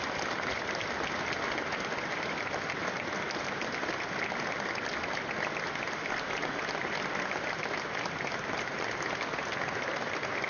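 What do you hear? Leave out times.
Audience applauding.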